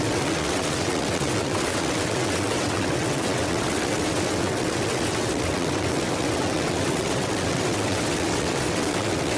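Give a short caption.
Small waterfall pouring over boulders into a shallow rock pool: a steady, unbroken rush of falling water.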